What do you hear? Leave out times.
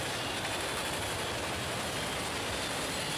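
Autorack freight cars of a fast-moving train passing close by: a loud, steady rumble of steel wheels on the rails, with faint high squeals from the wheels now and then.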